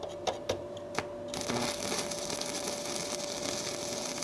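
Stick (SMAW) welding with a 7018 electrode on a Weldbull Miura 180 mini inverter welder at its maximum setting: a few sharp taps as the rod is struck, then about one and a half seconds in the arc catches and runs with a steady hiss.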